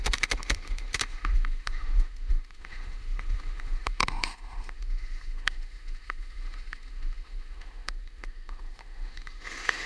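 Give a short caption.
Paintball markers firing.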